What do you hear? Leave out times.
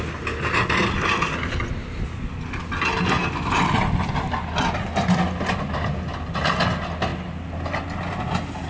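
An excavator's diesel engine runs steadily under an irregular clatter and crunching of rocks and gravel.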